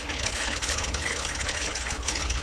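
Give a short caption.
Plastic shopping cart rolling along a concrete store floor: a steady low rumble from the wheels with a fine, continuous rattle.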